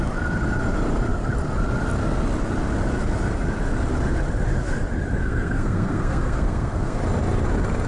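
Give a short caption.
Motorcycle engine running under way, heard from the saddle under heavy wind rumble on the microphone.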